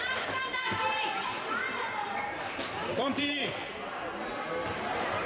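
Echoing sports-hall sound of a youth indoor football match: shouting voices, shoe squeaks and thuds of the ball on the wooden floor.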